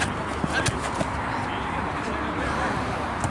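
Ambient noise of an amateur football match: a steady hubbub of distant voices, with a few sharp knocks in the first second, the sharpest about a second in.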